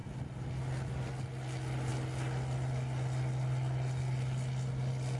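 International Harvester farm tractor's engine running flat out under load as it drags a weight-transfer pulling sled down the track, a loud steady drone at an even pitch, with the noise of the sled pan scraping through the dirt.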